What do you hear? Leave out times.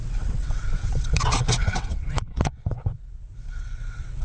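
Footsteps crunching on a gravel dirt road, with wind rumbling steadily on the microphone.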